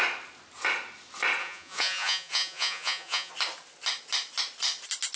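Chef's knife slicing bitter melon thin on a wooden cutting board, a knock with each stroke. The strokes come slowly at first, settle to about four a second, then speed up to a rapid run of about eight a second near the end.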